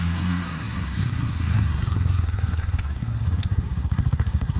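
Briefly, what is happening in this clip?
Utility quad bike (ATV) engine running, revving up and falling back in several surges as it drives over grass.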